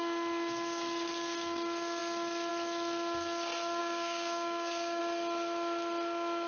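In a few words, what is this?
vacuum cleaner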